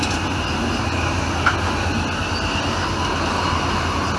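1980s-era train running, a steady low rumble heard from on board, with a short click about one and a half seconds in.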